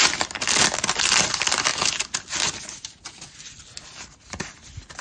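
Paper wrapper of a 1990 NFL Pro Set trading-card pack being torn open and crinkled, a burst of crackling tears over the first two and a half seconds or so. After that come fainter, scattered clicks of the cards being handled.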